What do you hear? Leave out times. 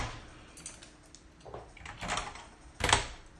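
Plastic keycaps being pulled by hand off the Alps SKCM Salmon switches of an Apple Extended Keyboard II: a string of sharp, irregularly spaced plastic clicks and snaps.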